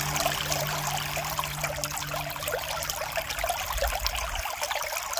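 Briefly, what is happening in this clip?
Spring water trickling and splashing from a small spout at the foot of a stone spring housing, steady throughout.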